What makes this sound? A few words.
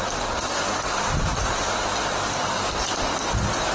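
pen drawing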